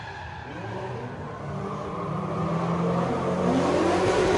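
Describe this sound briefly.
A drift car's engine revving up and down over and over.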